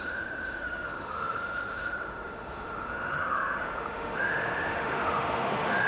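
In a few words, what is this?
tone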